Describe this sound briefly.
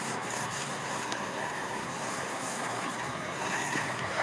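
Steady rush of river water.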